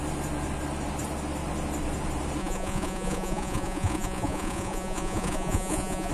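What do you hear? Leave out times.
Steady drone of a Mitsubishi-engined bus's engine and road noise, heard from inside the passenger cabin while under way.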